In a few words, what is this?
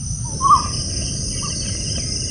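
bird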